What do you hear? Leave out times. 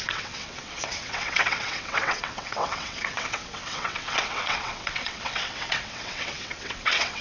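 Paper pages of a printed test being handled and turned over: a run of short rustles and crinkles.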